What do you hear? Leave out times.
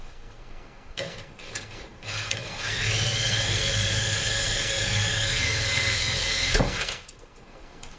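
Cordless drill boring an eighth-inch pilot hole through the trunk lid's sheet metal.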